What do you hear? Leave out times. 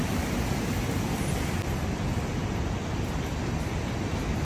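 Steady city road traffic: a continuous low rumble of cars running on a busy multi-lane street.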